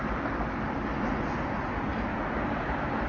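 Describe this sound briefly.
Road traffic, cars passing one after another in slow swells.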